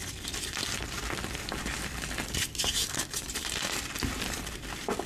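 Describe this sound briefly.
Dyed gym chalk blocks crunching and crumbling: dense, irregular crackling with a few sharper snaps.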